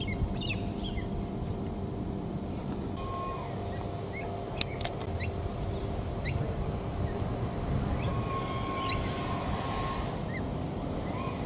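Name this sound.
cockatoo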